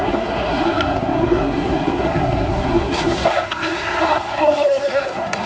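Tigercat LX830D feller buncher's disc saw head and diesel engine running with a steady whine as the disc spins back up to speed after a cut that had slowed it badly. About three seconds in, the saw bites into a tree: there are sharp cracks and the whine drops in pitch as the disc loads down.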